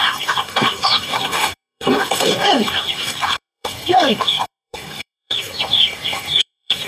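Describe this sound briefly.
Chickens clucking: many short, high, falling calls in quick succession.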